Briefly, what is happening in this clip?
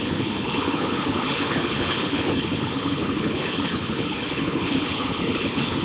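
Freight train's flat container wagons, mostly empty, rolling past, their steel wheels running steadily on the rails.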